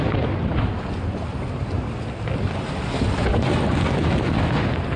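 Aerial fireworks shells bursting: a continuous run of booms and crackles, heavier from about three seconds in.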